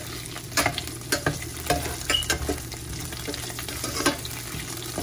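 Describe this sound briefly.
Strips of pork frying in rendered pork fat in a stainless steel pan, sizzling steadily while a metal spoon stirs them, scraping and clinking against the pan.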